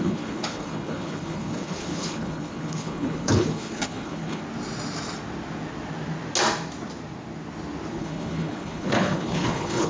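China crockery being handled: a few sharp knocks and clinks as plates and cups are lifted out and set down on glass and wooden shelves, spaced a couple of seconds apart, the loudest about six and a half seconds in.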